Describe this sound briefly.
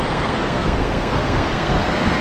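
Steady rush of swollen, turbulent river water pouring through a barrage's open gates, with strong wind buffeting the microphone.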